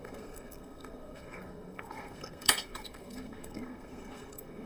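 Eating at a loaded plate: quiet food-handling and mouth sounds, with one sharp clink of tableware about two and a half seconds in.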